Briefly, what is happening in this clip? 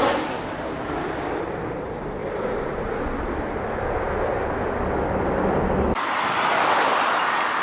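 Firefighting helicopter's engine and rotor running steadily overhead.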